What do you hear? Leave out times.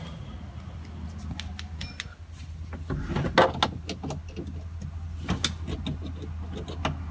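Scattered clicks, knocks and rustles from handling inside a car's cabin.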